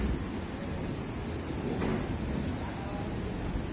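Freight wagons rolling through floodwater over the tracks: a steady rushing and splashing of water churned up by the wheels over a low rumble.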